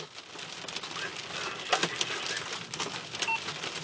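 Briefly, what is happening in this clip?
Hailstones pelting a car's roof and windshield, heard from inside the cabin: a dense, continuous clatter of small sharp impacts with a steady rain hiss underneath.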